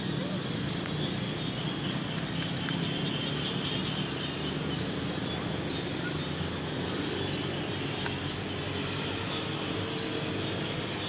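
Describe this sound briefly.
Steady low outdoor background rumble.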